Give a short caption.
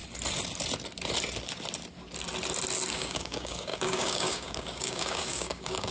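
Crinkling of a thin plastic polybag as small LEGO pieces are shaken and tipped out of it onto a wooden tabletop, with the pieces clicking and clattering against each other.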